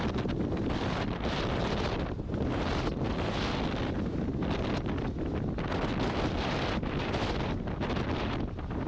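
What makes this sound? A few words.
wind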